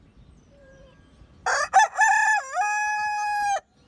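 Silkie–Easter Egger cross rooster crowing once, about two seconds long: a few broken opening notes, a dip in pitch, then a long held final note that cuts off sharply.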